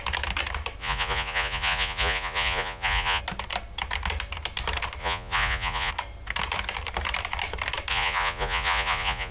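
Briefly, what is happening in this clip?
Steady typing on a Gigabyte Aorus K9 Optical keyboard with Flaretech Red linear optical switches and ABS keycaps.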